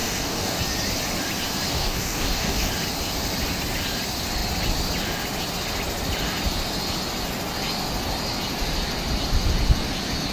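Steady high-pitched chorus of summer insects over a low outdoor rumble, with a few low bumps near the end.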